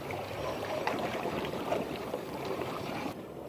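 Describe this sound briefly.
Wind and sea water on an open boat, a steady rushing noise.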